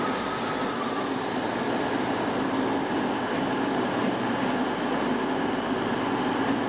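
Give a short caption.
South Western Railway Class 159 diesel multiple unit running away over curved track and points.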